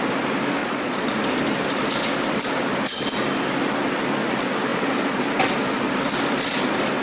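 Chain and derailleurs of a 1974 Schwinn Sprint ten-speed clinking and clattering as the chain is shifted across the sprockets while the cranks turn, a run of sharp metallic shifts with the loudest about two and a half seconds in and near the end. The bike goes through all the gears: the rebuilt drivetrain shifts properly.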